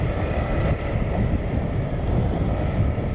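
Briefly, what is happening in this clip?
Single-cylinder dual-sport motorcycle engine running steadily at low speed while being ridden over a rough, rocky dirt track, with continual rattling and jolting from the bike bouncing over loose rock, heard from a helmet-mounted camera.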